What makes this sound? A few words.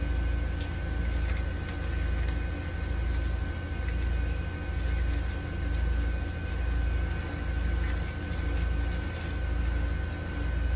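machine hum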